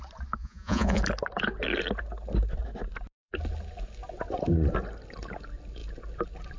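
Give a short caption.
A few scattered knocks and handling sounds.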